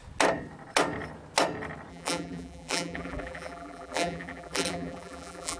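Mini sledgehammer striking a metal driver tool to seat a Case backhoe's rear axle bearing: seven hard, ringing metal blows roughly half a second to a second apart, then one lighter hit near the end, as the bearing goes the last of the way in.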